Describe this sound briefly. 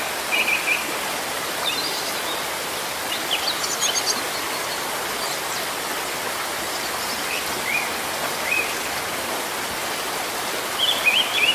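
Steady rain falling on foliage, a continuous even hiss.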